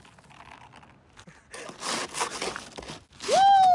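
A bare hand sweeping crusted snow and sleet off a car roof, a few short crunching scrapes in the middle. Near the end a person lets out a long, loud drawn-out cry that falls in pitch.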